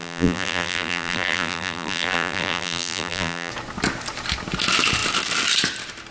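A paper template rustling and crinkling as it is pressed and smoothed against a pumpkin's rind, with light taps and clicks as it is pinned in place. There is a longer stretch of paper crinkling about five seconds in.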